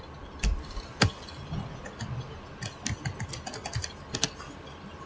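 Scattered clicks and taps of a computer keyboard and mouse. Two louder taps come about a half and one seconds in, followed by a run of quicker, lighter clicks.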